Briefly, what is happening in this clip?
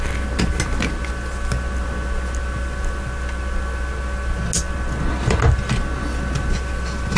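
Scattered small clicks and taps of hands handling a hair straightener's plastic casing and wiring with tweezers on a bench mat.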